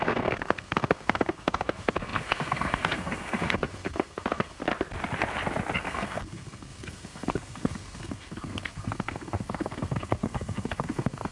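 Hooves of several horses galloping hard, a dense, fast clatter. About six and a half seconds in it changes abruptly to a fainter, sparser clatter of hooves.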